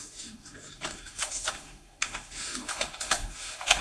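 Computer keyboard typing: an uneven run of key clicks, with a short pause about two seconds in and a sharper keystroke near the end.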